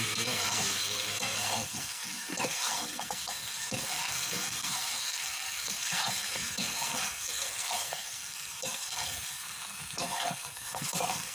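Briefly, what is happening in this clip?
Mutton and potato pieces sizzling in oil in a metal kadai while a spatula stirs and scrapes them, with irregular sharp clicks of the spatula against the pan. The meat is being slow-fried uncovered, the kosha stage of a Bengali mutton curry.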